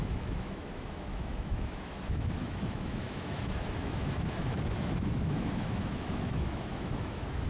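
Ocean surf breaking and washing up a sandy beach, swelling about halfway through, with wind rumbling on the microphone.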